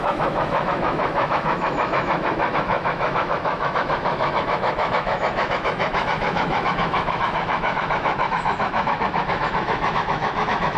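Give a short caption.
Steam exhaust of a GWR 57xx 0-6-0 pannier tank locomotive working a goods train, beating in a fast, even rhythm.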